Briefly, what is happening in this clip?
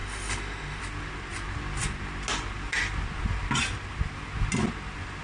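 Chef's knife peeling the ridges off a silk squash (angled luffa).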